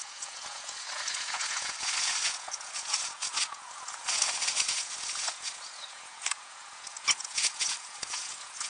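Thick slices of pork belly sizzling and crackling on a wire grill over hot charcoal, the hiss swelling and fading with sharp pops. There are occasional clicks of metal tongs on the grill as the meat is turned.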